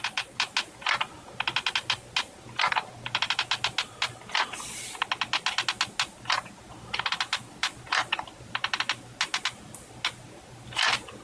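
Hot glue gun's trigger feed mechanism clicking in quick runs of faint clicks as the trigger is squeezed to push glue out, with short pauses between runs and a few single clicks near the end.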